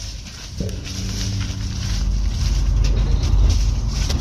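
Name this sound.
rumble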